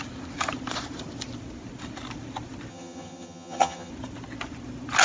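Plastic clicks and rattles from a Nerf AccuStrike foam-dart blaster being handled, a few faint clicks and then one sharp, louder click near the end, over a faint steady hum.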